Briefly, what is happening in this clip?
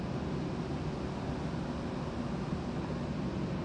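Steady ventilation hum inside a stopped Bombardier C951 metro car with its doors open at the platform.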